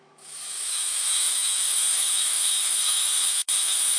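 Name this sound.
angle grinder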